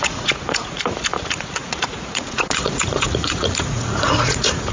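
Close-up eating sounds: wet chewing and lip-smacking, heard as a run of short, irregular clicks, several a second, with one louder knock at the start.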